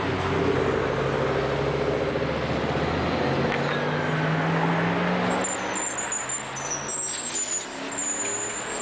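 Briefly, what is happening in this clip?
City buses and traffic moving through an intersection, their engines running over road noise.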